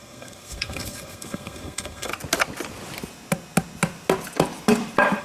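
A mallet tapping on the aluminium bottom pan of a Polaris RZR 900 XP engine to break its sealed joint loose. A few light clicks come first, then about seven sharp knocks in quick succession in the second half, the last ones loudest.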